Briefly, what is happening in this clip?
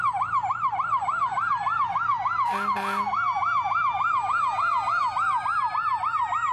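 Several fire truck sirens sounding at once: a fast yelp.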